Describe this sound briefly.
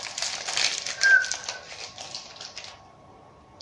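Crinkling of a clear plastic toy packet being pulled and worked open by hand.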